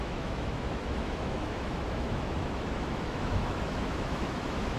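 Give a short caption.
Steady rushing of a fast mountain river running as white water over rocks, a continuous even wash of noise.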